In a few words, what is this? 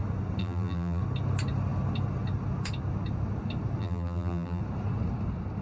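truck cab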